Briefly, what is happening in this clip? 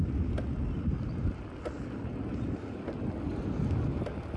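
Wind buffeting the phone's microphone.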